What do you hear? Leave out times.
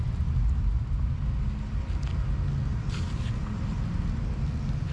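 Steady low rumble of riding a bicycle: wind buffeting and road noise on a bike-mounted camera.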